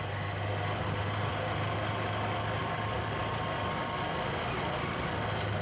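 Motorcycle engine running steadily while riding: a constant low hum under a broad rush of wind noise.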